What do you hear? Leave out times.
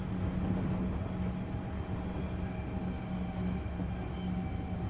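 Sotetsu 8000 series electric train with Hitachi GTO-VVVF traction equipment, heard from on board while running on the rails.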